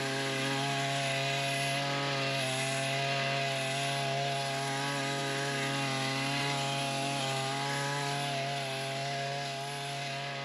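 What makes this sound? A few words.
chainsaw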